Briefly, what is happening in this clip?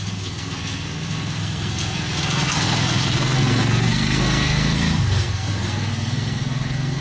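Two motor vehicles passing by, each a low engine drone that swells and fades.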